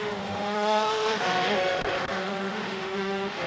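Two-stroke shifter kart engines buzzing as two karts run close together; the engine note wavers briefly about halfway through, then holds steady.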